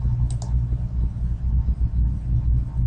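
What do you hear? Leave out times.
Computer mouse clicks.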